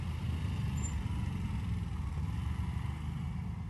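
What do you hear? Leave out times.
Quad bike (ATV) engine running while being ridden, a steady low drone.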